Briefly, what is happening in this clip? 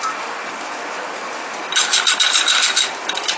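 Ratchet wrench clicking in short, quick runs, with metal tools clinking, while bolts at the front of the V6 engine are worked on to get at the timing belt.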